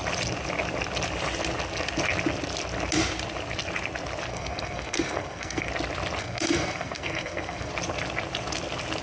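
Red bean and fried tilapia stew simmering in an aluminium pot, a steady bubbling, while a metal ladle scoops and pours the broth. The ladle clinks sharply against the pot three times, about 3, 5 and 6.3 seconds in.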